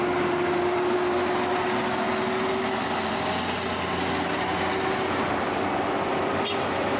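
Passing traffic on a steep mountain hairpin: car and light pickup truck engines and tyres running, with a steady high whine over the top.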